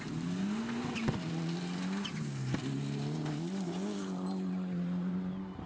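Rally car engine at full throttle passing close, its revs climbing and dropping through gear changes, with a sharp crack at two of the changes. The car slides through a loose dirt corner.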